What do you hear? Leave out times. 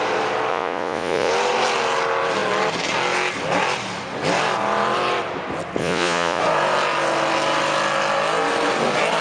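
Monster truck engines revving hard, their pitch climbing and dropping again and again as the trucks power over a sand hill.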